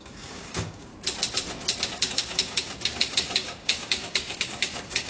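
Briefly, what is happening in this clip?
Fast typing on a keyboard.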